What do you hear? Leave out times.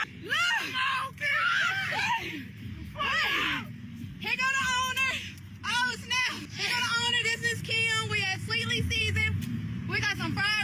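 Excited women's voices shouting and squealing in quick bursts, over a steady low rumble.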